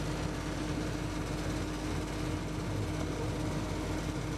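Trackless road train moving along, heard from inside an open-sided passenger car: a steady engine drone with a constant hum over a low rumble.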